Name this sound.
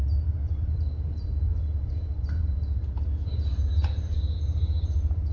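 bird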